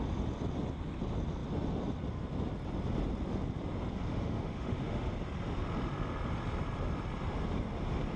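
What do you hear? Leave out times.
Wind buffeting the microphone of a camera on a moving motorbike, over the noise of the bike and road.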